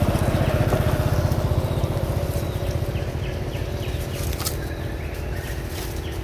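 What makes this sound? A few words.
vehicle engine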